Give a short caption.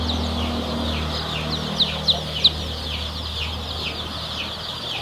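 A crowded brood of hybrid layer chicks peeping.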